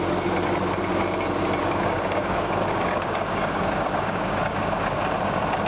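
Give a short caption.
Diesel engine of a 1990 Case IH 7130 Magnum tractor idling steadily.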